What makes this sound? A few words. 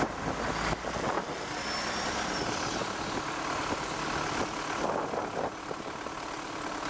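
truck engine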